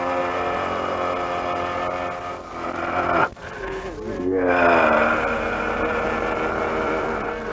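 Carnatic male vocalist singing long held notes that slide between pitches, with a short break about three seconds in before a new phrase begins.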